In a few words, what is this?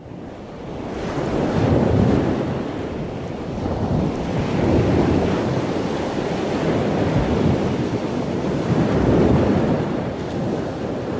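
rushing noise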